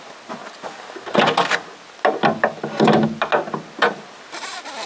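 A wooden window being unlatched and opened: clicks and knocks from its handle and frame, in short clusters starting about one and a half seconds in and ending about four seconds in.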